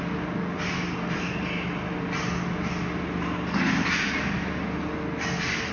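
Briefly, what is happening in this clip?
MS 2000L steel wire shredder running: a steady hum from its electric motor and gearbox, broken by irregular metallic clattering and scraping bursts as bundles of burnt tyre steel wire are torn apart.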